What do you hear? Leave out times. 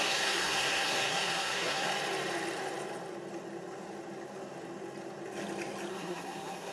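Ball-bearing motor running: the shaft and steel flywheel spinning on ball bearings that carry the current, giving a steady whirring rattle.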